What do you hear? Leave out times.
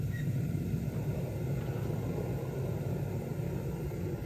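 Home-made foundry furnace's burner firing, a loud, steady low rumble of flame while it heats a crucible of copper to melting.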